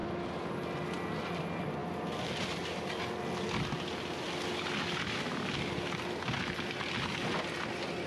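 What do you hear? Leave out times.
Prinoth M450s-1600 skid-steer forestry mulcher running under load: a steady high whine from the spinning mulching head and engine, with bursts of grinding noise that come and go as it chews through brush.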